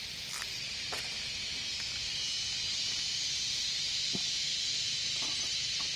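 A steady hiss, broken by a few light clicks and taps as small metal tools are handled at a camp stove.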